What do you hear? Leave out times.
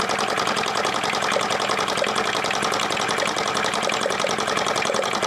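Home-built model flame-eater engine running with a fast, even clatter while driving a belt and line-shaft transmission.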